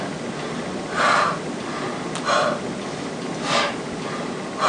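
A woman breathing hard from exertion: five short, forceful breaths, about one every second and a quarter.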